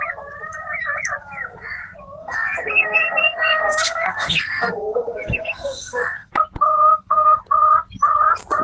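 Chickens clucking and calling. In the last few seconds the calls settle into a regular run of short clucks, about two or three a second, with a few sharp knocks near the end.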